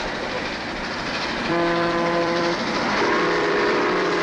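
O-gauge electric toy train running on the layout's track with a steady rumble, after a short sharp click at the start. From about a second in, a train horn sounds in two long blasts with a short break between them.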